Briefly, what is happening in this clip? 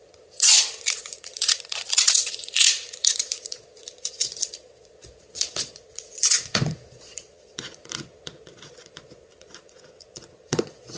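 Plastic clicks and scrapes from a Samsung Galaxy S3 phone being handled and worked on with a small tool.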